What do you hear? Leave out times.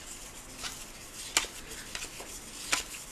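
Trading cards being handled and flipped through, a run of small crisp clicks and rustles, with one dull thump late on.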